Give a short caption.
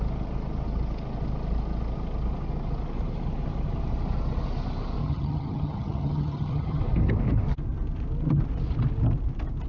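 Car engine and road noise heard inside the cabin while the car creeps along at walking pace, a steady low hum.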